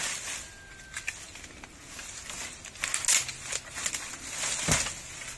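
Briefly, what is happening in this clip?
Machete chopping into a tree branch.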